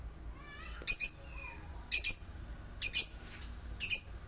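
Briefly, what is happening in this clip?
Caged lovebirds chirping.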